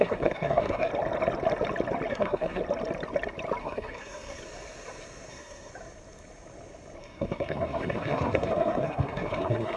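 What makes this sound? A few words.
scuba regulator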